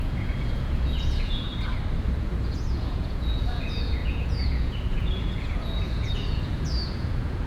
Yanji Park, Da’an Dist., Taipei City - in the Park
in the Park